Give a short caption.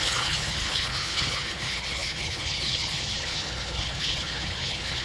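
Gem model diesel switcher running on the layout: the small electric motor buzzes and the wheels click over the rails, swelling and fading a little.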